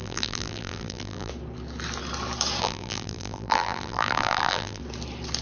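Hands squishing and poking pink slime, with soft crackling and clicking. A sharp tap comes a little under four seconds in, followed by a quick run of small pops lasting about half a second.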